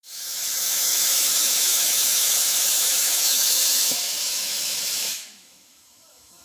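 Narrow-gauge steam locomotive venting steam: a loud, steady hiss that starts suddenly and cuts off abruptly about five and a half seconds in.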